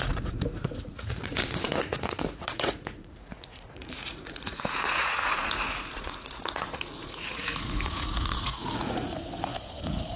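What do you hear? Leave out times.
A few scattered knocks.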